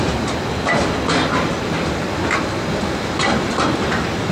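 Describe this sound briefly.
Freight train of container and tank-container flat wagons rolling past: a steady rumble with sharp wheel clacks, mostly in pairs, as the wheelsets pass over the track.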